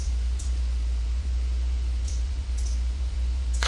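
Two pairs of faint, short computer mouse clicks over a steady low electrical hum.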